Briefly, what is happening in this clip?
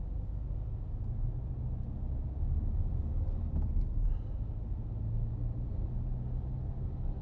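Car engine and road noise heard from inside the cabin, a steady low hum and rumble as the car gathers speed.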